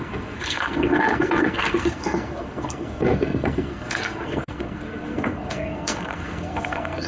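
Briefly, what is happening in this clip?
Washed potatoes dropped by hand, a few at a time, into water in a pressure cooker: a string of irregular splashes and knocks.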